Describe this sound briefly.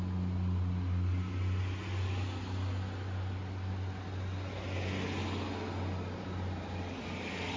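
Diesel multiple-unit train, Class 150 Sprinter unit at the rear, pulling out and away: its underfloor diesel engines give a steady low drone under wheel-on-rail noise.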